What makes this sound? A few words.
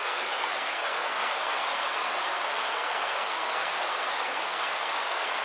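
river rapids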